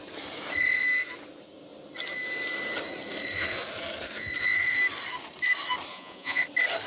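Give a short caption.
Axial Ryft RBX10 RC rock bouncer climbing rock, its electric drive giving a thin high-pitched whine that starts and stops as the throttle is worked. Tyres scrape, crunch and knock on rock and dry leaves throughout.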